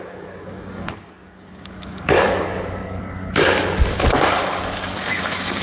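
Axe chopping into a standing hardwood tree trunk during felling: two sharp single chops about a second apart, then another chop, and from about three and a half seconds in longer, rougher crunching of wood as the cut trunk gives way.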